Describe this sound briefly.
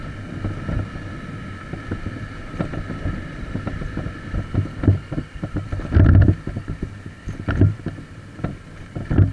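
Dirt bike ridden over a rocky gravel track: a steady, muffled engine drone with many knocks and thuds from the wheels and suspension hitting stones and bumps.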